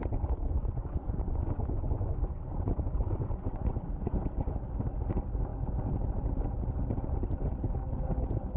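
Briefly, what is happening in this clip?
Steady wind rushing over the microphone of a GoPro action camera carried on a moving bicycle, with road noise from the tyres and occasional small knocks.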